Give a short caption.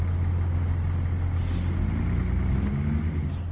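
Heavy diesel truck engine running steadily and loudly.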